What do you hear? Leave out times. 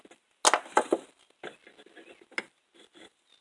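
Chainsaw recoil starter being reassembled by hand.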